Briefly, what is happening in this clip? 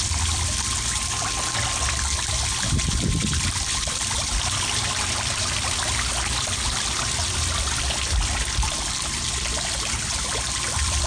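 Backyard pond's spray fountain and small rock waterfall: water trickling and splashing steadily into the pond.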